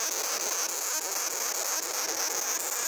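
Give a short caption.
Sugar glider crabbing: a loud, continuous, rapidly pulsing rasping buzz, the defensive warning call of a disturbed or frightened glider.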